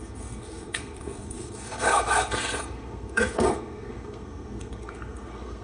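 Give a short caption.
Kitchen knife cutting through a cooked brisket flat on a bamboo cutting board.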